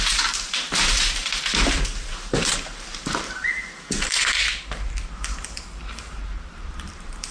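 Footsteps crunching over a debris-strewn floor, about one step a second, with a louder crunch about four seconds in and lighter, quieter steps and ticks after it.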